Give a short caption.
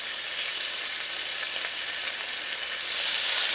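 Cubes of beef searing in hot oil in an enameled cast-iron Dutch oven.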